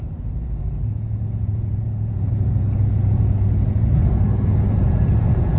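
Low, steady rumble of a vehicle in motion, growing louder over the first few seconds and then holding.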